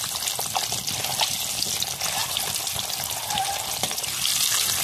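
Whole peeled boiled eggs frying in hot oil in a karahi: a steady sizzling hiss with frequent small crackles and pops of the spitting oil.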